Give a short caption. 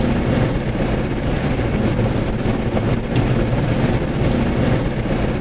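Steady hum of a vehicle's engine and an even rush of noise, heard from inside the car's cabin. A few sharp ticks of raindrops hit the windshield.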